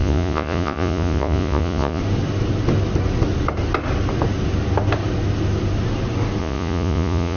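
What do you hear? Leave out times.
Wooden pestle pounding garlic in a wooden mortar.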